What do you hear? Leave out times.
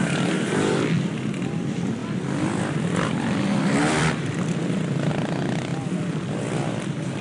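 A pack of off-road dirt bikes riding away from a mass race start, many engines running together in one loud, continuous din, with spectators' voices mixed in.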